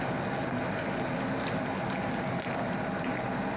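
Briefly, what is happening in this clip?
Masala paste of blended onion and spices simmering in a nonstick frying pan, a steady bubbling sizzle as it cooks down with a little added water. Light taps and scrapes of a wooden spatula come through now and then as it is stirred, over a faint steady hum.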